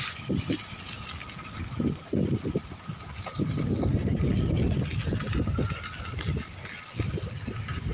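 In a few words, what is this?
bicycle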